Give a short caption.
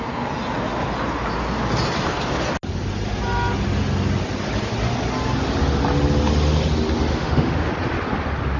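Road traffic: car engines running and tyre noise, broken by abrupt cuts between clips.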